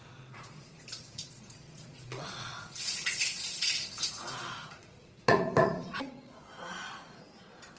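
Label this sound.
tap water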